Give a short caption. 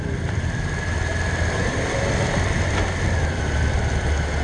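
Honda CBX750's inline-four engine running at road speed, with heavy wind noise on the bike-mounted microphone.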